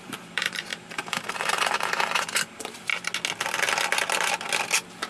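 Hand screwdriver backing machine screws out of a metal instrument case: a quiet, irregular run of small clicks and ticks.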